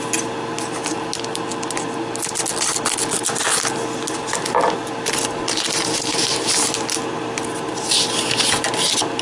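Foil trading-card booster pack being torn open and crinkled by hand: clusters of quick, sharp crackles. The stack of cards is then drawn out of the wrapper.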